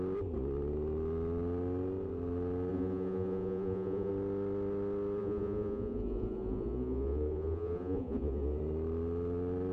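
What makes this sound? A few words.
motorcycle exhaust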